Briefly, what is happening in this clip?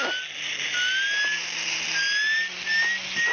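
Blow-powered Tornado toy cars being charged by blowing into their turbo, which whistles.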